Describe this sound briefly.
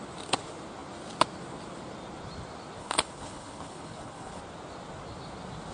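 Knife blade cutting shavings from a wooden stick.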